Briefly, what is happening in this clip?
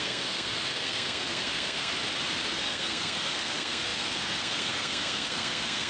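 Steady rush of a waterfall and fast-flowing stream, whitewater pouring over rock. Its sound shifts abruptly a few times.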